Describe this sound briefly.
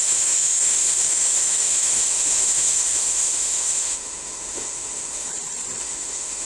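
Chopped onion sizzling in hot oil in a nonstick pot: a loud, steady hiss that starts the moment the onion hits the oil.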